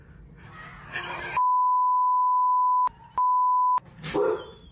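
Censor bleep: a steady, high, pure beep held about a second and a half, a short break, then a shorter beep, over what is being said. Just after it comes a brief loud burst of sound.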